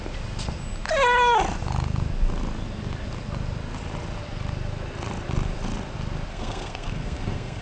Sound effects > Animals
250629 Perran greeting meow - MKE600
Subject : Date YMD : 2025 June 29 Sunday Morning (07h30-08h30) Location : Albi 81000 Tarn Occitanie France. Sennheiser MKE600 with stock windcover P48, no filter. Weather : Sunny no wind/cloud. Processing : Trimmed in Audacity. Notes : She often meows when we come close to her or about to pet her. But she doesn't meow when she comes over for pets or anything, she just meows for food otherwise. Tips : With the handheld nature of it all. You may want to add a HPF even if only 30-40hz.
Tascam, mke600, meowing, FR-AV2, mke-600, meow, cat, Perran, Middle-aged, greeting, hello, fat, female, indoor